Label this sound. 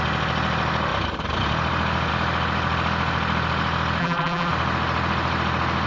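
backhoe engine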